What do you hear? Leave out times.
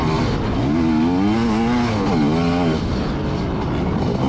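Dirt bike engine heard on board, revving up and falling back again and again as the bike is ridden hard around a sandy motocross track, with engine pitch rising through each gear and dropping off into turns.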